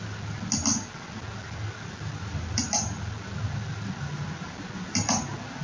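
Computer mouse button clicking three times, about two seconds apart. Each click is a quick pair of snaps, over a faint low hum.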